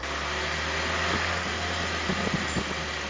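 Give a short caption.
Willys flat-fender jeep engine running at low speed over rough ground, its pitch stepping up and down several times with the throttle, with sharp knocks and rattles as the jeep jolts.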